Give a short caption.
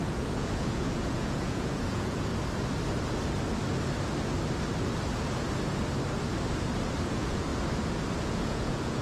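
River white water rushing through a narrow rock gorge, loud and steady.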